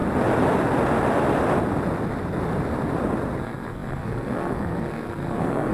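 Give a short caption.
Wind noise from the airflow over a paraglider's harness-mounted camera microphone in flight: a steady, loud rush that swells and eases slowly.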